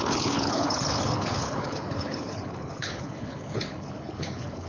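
Outdoor ambience: a steady noise, loudest in the first second or so, with a few light clicks near the middle.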